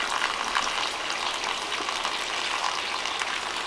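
Rainwater from a barrel running by gravity through a perforated white PVC watering pipe and spilling from its holes onto potting soil in a row of pots: a steady hiss.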